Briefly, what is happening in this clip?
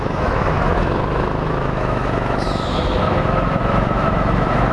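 Go-kart running at speed, heard close up from the kart itself: a steady motor noise whose pitch rises and falls as it speeds up and slows through the corners, with a few brief high squeals.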